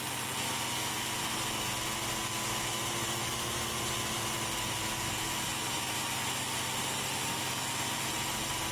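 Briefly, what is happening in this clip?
Syma toy quadcopter's small motors and propellers buzzing in flight, heard up close from the camera on board: a steady high whine whose pitch wavers slightly as the motors adjust.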